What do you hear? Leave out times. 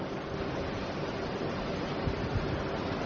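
Steady background hiss of the recording, an even rushing noise with a faint low hum under it and no speech.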